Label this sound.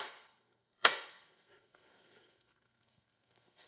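plastic cap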